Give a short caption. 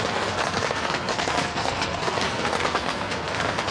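Heavy rain pattering steadily and densely on a tent.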